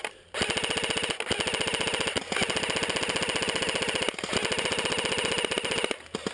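Airsoft rifles firing long full-auto bursts, a rapid even rattle that breaks off briefly about a half, one and a half, two and a half and four and a half seconds in, then thins to a few single shots near the end.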